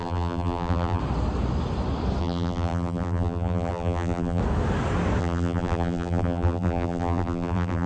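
Steady low rumble of outdoor street noise, with no distinct events.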